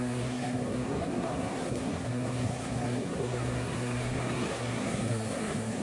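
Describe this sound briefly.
Personal watercraft engine running hard to drive a flyboard's water jets through its hose, with the hiss of water spray; the engine's note shifts slightly up and down as the throttle changes.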